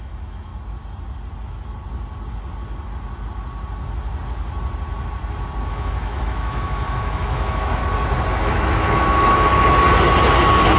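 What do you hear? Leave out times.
A pair of diesel locomotives running light toward the listener and passing close by, their engine rumble growing steadily louder, with a steady high whine over it.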